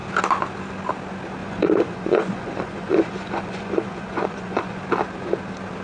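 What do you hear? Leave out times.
Close-up crunching of fired terracotta clay-pot shards being bitten and chewed.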